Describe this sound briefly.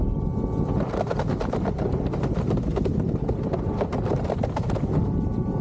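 An eFoil board running across the water: a steady rush of wind and spray.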